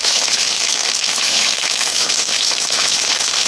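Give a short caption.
Battered chicken pieces frying in hot oil in a pan.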